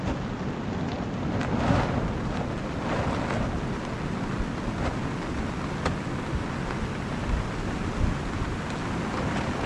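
Wind rushing over the microphone, with irregular sharp crackles and crinkling from a large plastic sheet being dragged and spread over stony ground.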